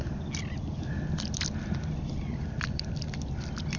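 A hand reaching into ankle-deep water over a shell-strewn bottom: light water disturbance with a few faint sharp clicks, mostly in the first three seconds, over a low steady rumble.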